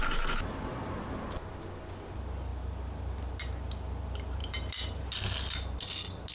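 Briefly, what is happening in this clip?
Metal jig parts handled and fitted together by hand.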